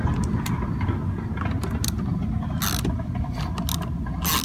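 Small screws being run into a plastic instrument cluster housing with a 7/32-inch nut driver: scattered light clicks of the tool, with three short rasping scrapes in the second half.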